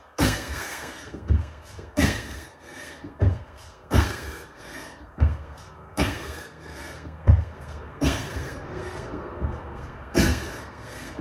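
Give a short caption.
A man breathing hard and rhythmically through sit-ups.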